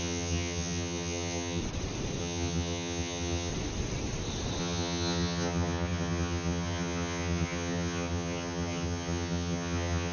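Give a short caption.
Steady, loud roar of a large waterfall's rushing water.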